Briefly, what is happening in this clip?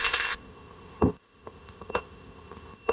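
Metal craft-knife blade scraping and carving pressed eyeshadow powder in a palette pan, in a long series of short scratchy strokes over a faint steady hum.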